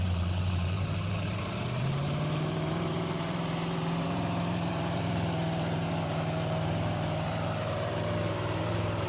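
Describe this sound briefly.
A mud-bog truck's engine is held at high revs as the truck plows through a deep mud pit.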